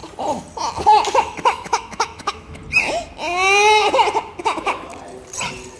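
Toddler crying: short broken cries, then one long wail about three seconds in.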